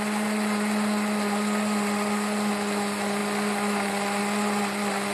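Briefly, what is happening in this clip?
Electric blender motor running steadily, grinding fresh coconut with coconut water, coconut milk and milk powder into a paste.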